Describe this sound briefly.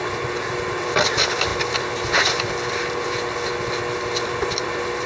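Thick monster mud (joint compound with latex paint mixed in) being stirred by hand with a stick in a plastic bucket: soft scraping and squishing with scattered sharp clicks of the stick against the bucket, over a steady faint hum.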